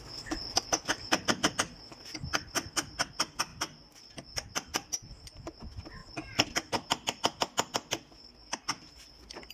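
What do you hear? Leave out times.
Small metal-headed hammer tapping a 3-inch PVC socket to drive it down onto the pipe joint.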